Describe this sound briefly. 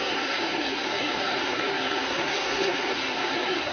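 Meat band saw running steadily, its blade cutting through beef rib bone.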